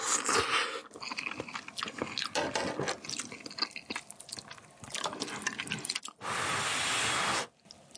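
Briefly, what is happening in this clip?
Close-miked eating of spicy instant ramen with a soft-boiled egg.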